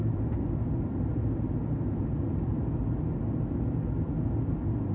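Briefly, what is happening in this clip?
Steady cabin noise of a Boeing 737 MAX 9 in descent, heard from a seat by the wing: the drone of its CFM LEAP-1B engines mixed with air rushing past the fuselage.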